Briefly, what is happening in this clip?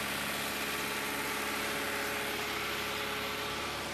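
Hyundai Porter II truck engine idling steadily, with a couple of faint clicks.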